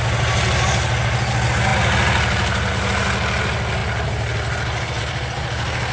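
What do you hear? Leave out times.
Main battle tanks driving past on a dirt track, their engines running with a steady deep drone.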